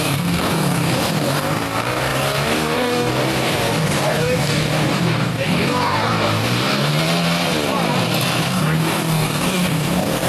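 Two dirt bike engines revving up and backing off again and again as the bikes race around a tight dirt oval, their pitch rising and falling with each straight and corner.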